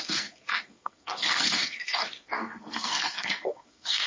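Bible pages being leafed through: a run of faint, dry paper rustles and crinkles, one after another, as the pages are turned to find a passage.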